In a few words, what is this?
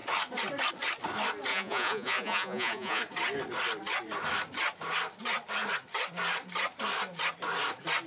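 hand tool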